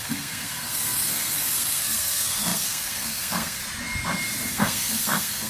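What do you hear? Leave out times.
Narrow gauge steam locomotive getting a train under way.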